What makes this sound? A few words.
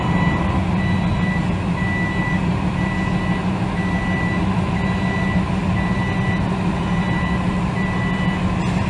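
backup alarm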